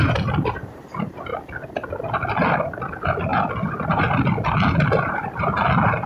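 Express passenger train running at speed, heard from an open coach doorway: a dense rush of wheel and wind noise with irregular knocks and rattles from the running gear, its level surging up and down.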